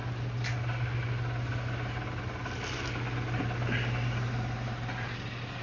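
A steady low hum, with a few faint clicks about half a second in and again around two and a half to three and a half seconds in.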